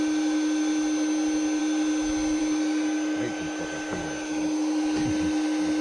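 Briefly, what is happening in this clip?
A small electric motor or fan whining steadily at a constant pitch, over a hiss.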